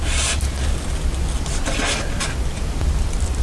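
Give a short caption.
Scissors cutting through glossy sticky-backed paper: several quiet rasping snips of the blades.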